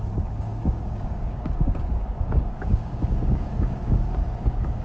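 Road and engine rumble of a moving vehicle with wind buffeting the microphone, broken by frequent short knocks and thumps.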